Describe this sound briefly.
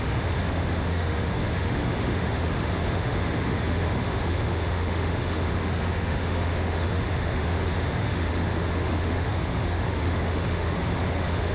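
Cessna 172S Skyhawk's four-cylinder Lycoming engine and propeller running steadily in flight as a deep, unchanging drone, mixed with wind rushing over the wing-mounted camera's microphone.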